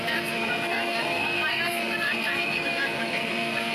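Steady mechanical hum of cable-car ropeway station machinery, holding several fixed tones without change.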